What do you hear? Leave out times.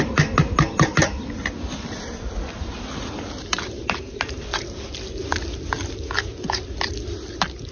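Metal spoon stirring thick chili mac with melting cheese in a metal skillet, clinking and scraping against the pan with a wet squelch. Scattered clicks run throughout.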